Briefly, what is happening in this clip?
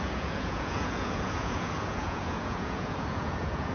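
Outdoor city ambience.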